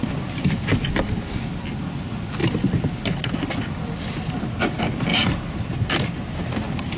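Plastic clips of a Toyota RAV4's door-armrest window-switch panel popping loose as it is pried up with a plastic trim tool: a run of sharp clicks and snaps with plastic scraping and rattling between them, the loudest snap about three seconds in.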